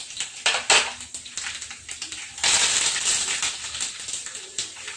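Hot peanut oil in a small iron kadai sizzling and crackling as dried red chillies, mustard seeds and curry leaves are dropped in for a tempering, with a louder burst of spluttering about two and a half seconds in.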